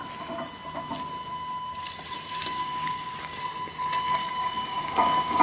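Electric wheelchair drive motors of a homemade battery-powered RC mower whining steadily as it drives over grass, with scattered light clicks, growing louder as the machine comes close.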